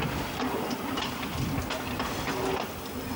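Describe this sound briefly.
Train running slowly along jointed track: a steady low rumble with irregular clicks and knocks as the wheels pass over the rail joints.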